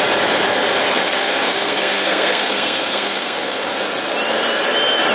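Electric Kärcher pressure washer running, its lance spraying water onto the deck in a steady, loud hiss.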